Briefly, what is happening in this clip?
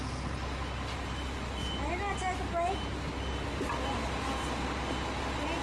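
Cummins ISM diesel engine of a 2000 Neoplan AN440A city bus idling with a steady low rumble, heard from close by while the bus stands at a stop.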